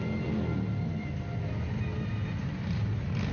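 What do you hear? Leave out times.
A procession of motorcycles riding slowly past, many engines running together.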